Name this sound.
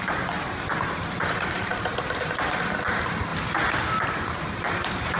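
table tennis ball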